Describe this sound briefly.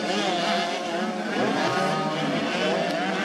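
Several 85 cc two-stroke motocross bike engines revving together, their pitches rising and falling and overlapping as the bikes race on the track.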